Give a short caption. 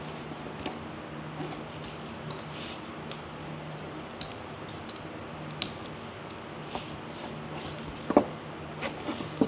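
Evergreen sprigs being handled and pushed into a wreath: scattered rustles and sharp clicks of stems and needles against each other and the paper, over a faint steady low hum.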